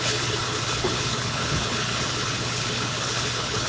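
V-King 400 CoreXY 3D printer running mid-print: a steady hum, whine and hiss of its fans, with the stepper motors driving the print head back and forth.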